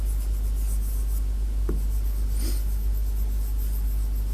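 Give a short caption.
A pen writing on an interactive display board, with a few faint soft taps over a steady low electrical hum.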